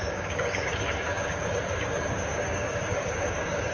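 Crickets trilling in a steady, high-pitched chorus.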